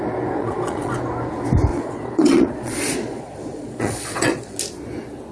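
Handling noise on a workbench: a soft low thump, then a sharp knock about two seconds in, followed by three lighter knocks with some rubbing.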